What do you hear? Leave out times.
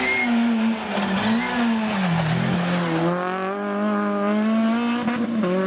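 Renault Clio rally car's engine at racing revs as it passes on tarmac.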